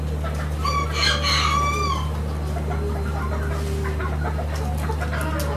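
A rooster crows once, about half a second in, for about a second and a half, the call ending on a falling note, over a steady low hum.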